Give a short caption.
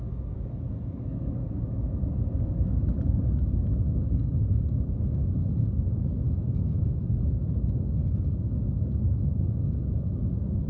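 Cabin noise of an Embraer 190 on its takeoff roll: the turbofan engines at high thrust and a heavy rumble from the wheels on the runway.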